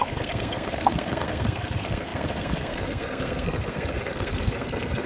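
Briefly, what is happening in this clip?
Computer mouse clicks at irregular intervals over a steady, noisy hum.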